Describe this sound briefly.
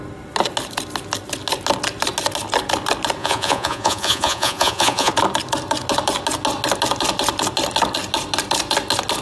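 Metal utensil beating eggs in a bowl for an omelette: fast, even clicking as it strikes the bowl's sides.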